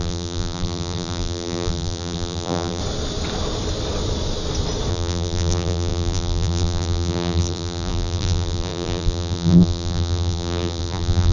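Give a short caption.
Steady high-pitched drone of insects.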